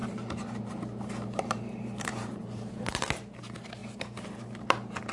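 A cardboard food box is handled and its end flap pulled open: scattered rustles, scrapes and clicks, busiest about two and a half seconds in, with a sharp click near the end. A low steady hum runs underneath.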